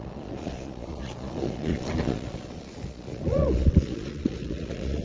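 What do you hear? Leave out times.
Wind rushing over the microphone of a camera carried down a ski run at speed, with snowboards sliding and scraping over the snow.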